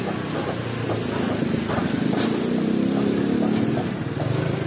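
Motorcycle engine of a tricycle running close by, growing louder through the middle, over busy street noise with scattered light knocks.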